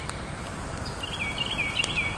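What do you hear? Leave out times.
Campfire of split sticks burning, with a few sharp crackles over a steady low rush.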